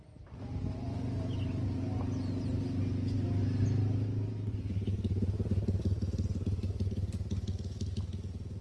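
Motor vehicle engine running close by: a steady low hum that starts suddenly about half a second in and holds.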